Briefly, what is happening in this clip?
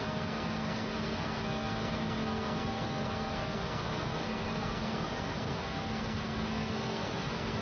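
Waterfall cascading over rocks: a steady, even rush of falling water, with faint sustained tones that fade in and out underneath.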